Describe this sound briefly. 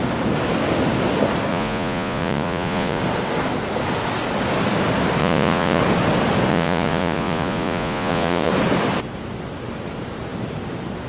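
Steady rushing noise of the flooded Arkansas River's fast current, mixed with wind on the microphone.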